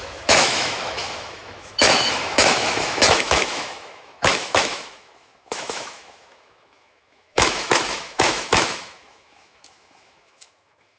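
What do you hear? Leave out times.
Handgun shots fired in quick pairs and strings of three or four.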